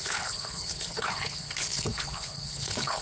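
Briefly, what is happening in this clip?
Insects calling steadily in a high, unbroken drone.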